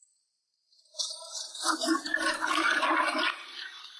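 Water sloshing in a wooden tub of river snails as the tub is tilted and swirled, the shells clicking and rattling against each other. It starts about a second in and dies away about three and a half seconds in.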